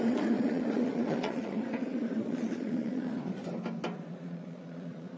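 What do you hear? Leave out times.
Case backhoe loader's diesel engine running steadily close by, growing gradually fainter.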